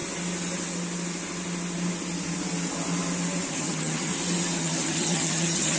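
Steady machine hum with a high hiss over it, growing a little louder near the end.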